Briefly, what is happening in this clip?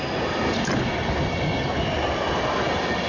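Passenger train coaches rolling past along the platform: a steady rumble of steel wheels on rail, with thin, high wheel squeals coming and going.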